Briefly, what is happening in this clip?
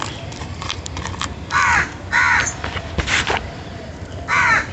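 A crow cawing.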